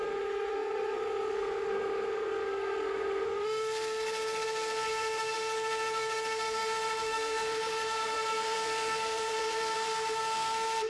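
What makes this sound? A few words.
steam whistle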